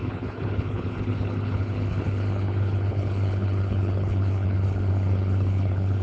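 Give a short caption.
Diesel engine of a farm machine (tractor or combine) running steadily under way, a low, even drone that grows slightly louder.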